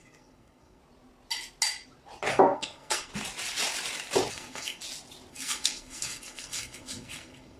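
Small sweets packaging being opened and handled by hand: a few sharp clicks about one and a half seconds in, then a run of dense crinkling and crackling that stops shortly before the end.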